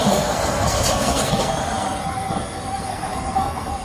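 Škoda 15T ForCity low-floor trams running past close by on street track: a steady rolling rumble with a steady high tone through it, and a few clicks about a second in.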